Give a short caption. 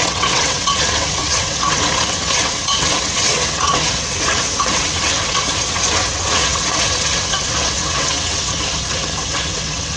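Chicken pieces frying in hot oil in a pot, with a steady sizzle: the meat's water has cooked off and it is now browning.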